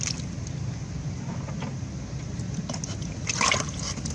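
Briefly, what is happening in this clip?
Snakehead fish splashing and sloshing in shallow muddy water, in short scattered bursts.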